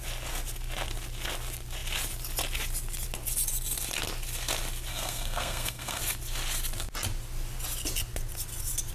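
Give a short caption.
Re-formed gym chalk crunching and crumbling as a bare hand squeezes it: a dense run of dry, irregular crackles with louder sharp cracks here and there as pieces break.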